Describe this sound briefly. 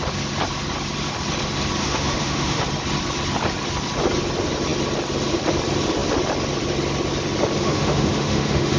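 Boat engine running under way across choppy water, with wind rushing over the microphone.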